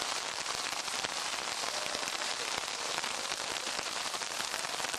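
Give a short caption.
Heavy monsoon rain falling in a steady downpour, a dense unbroken hiss of rain on rooftops and flooded ground.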